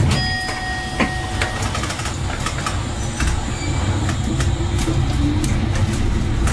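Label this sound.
vehicle engine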